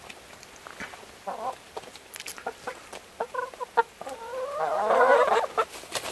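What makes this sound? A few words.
chicken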